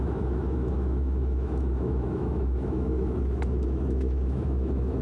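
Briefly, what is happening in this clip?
Cabin noise of a De Havilland Canada Dash 8-400's Pratt & Whitney PW150A turboprops at taxi power: a steady propeller drone with a deep hum underneath, heard from inside the cabin.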